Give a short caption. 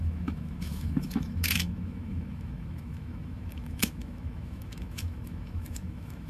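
Hands handling a cardboard album box and picking at its tape seal: scattered scrapes, crinkles and taps.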